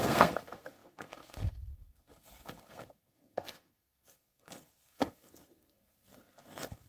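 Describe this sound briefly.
Rustling and crackling of large leaves and dry undergrowth as a bundle of cut leaves is carried through brush, with scattered footsteps.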